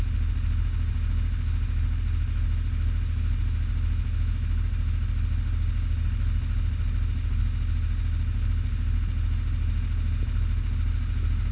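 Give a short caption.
Tractor engine running steadily while pulling a bed plough.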